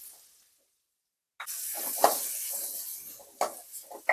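Sliced onions sizzling in hot butter and oil in a metal pan. The sizzle starts abruptly about one and a half seconds in, after a short silence. Near the end a wooden spatula scrapes and knocks against the pan in short strokes as the onions are stirred.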